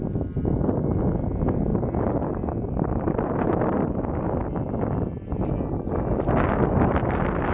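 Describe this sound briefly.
Engine of a Phoenix Decathlon .46 radio-controlled model airplane running in flight, a faint buzz heard under heavy, gusty wind rumble on the microphone.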